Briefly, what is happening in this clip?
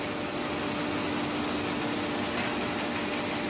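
Automatic twist brush-making machine running.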